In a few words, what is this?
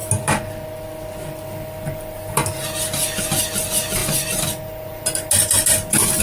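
whisk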